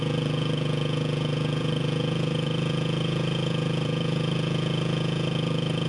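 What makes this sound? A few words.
dirt bike engine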